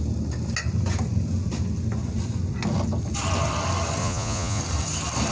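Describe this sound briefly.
Hot oil sizzling in a kadhai as sweet wheat-flour pua deep-fry, with a steel ladle clinking and scraping against the pan as the fried ones are lifted out.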